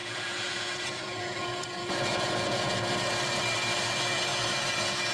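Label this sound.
bandsaw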